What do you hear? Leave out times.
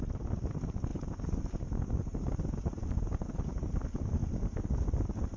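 Dual-sport motorcycle ridden along a dirt road, its running mixed with gusty wind buffeting on the microphone.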